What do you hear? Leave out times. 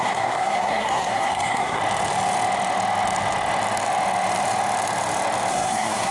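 Radio-controlled scale construction machines, two Hamm H 20i road roller models among them, running steadily: a constant engine-like hum with a whine on top.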